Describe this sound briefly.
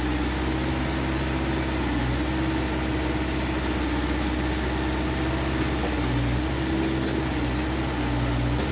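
Kubota U50 mini excavator's diesel engine running steadily while the boom and bucket are worked, its pitch dipping briefly now and then.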